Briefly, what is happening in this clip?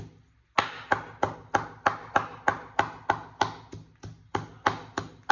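A cleaver chopping raw pork into mince on a wooden cutting board.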